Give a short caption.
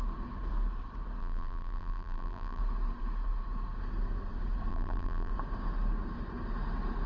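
Adventure motorcycle riding along a gravel road, its engine running steadily under way with a heavy low rumble of wind and road noise.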